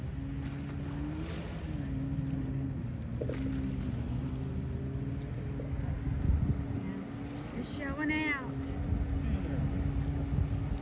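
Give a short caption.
Motorboat and jet ski engines running on the lake, a steady drone whose pitch steps up and down now and then, with brief voices over it.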